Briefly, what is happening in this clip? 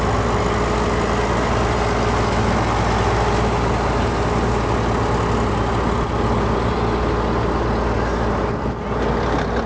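Passenger riverboat's engine running steadily under way, with a steady rushing hiss over it.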